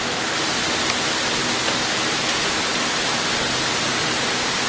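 A steady, even rushing noise with a faint low hum underneath, unchanging throughout.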